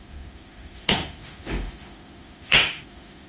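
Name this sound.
finger snap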